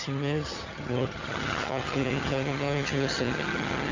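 Speech: a boy talking in Armenian into an interviewer's microphone, in short phrases over a steady low rumble.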